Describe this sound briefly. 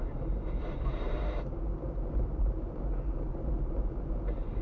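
Car cabin sound of a car driving: engine and road rumble, heaviest at low pitch.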